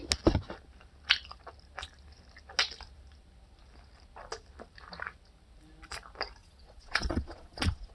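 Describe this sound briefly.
A person eating seafood boil with her fingers close to the microphone.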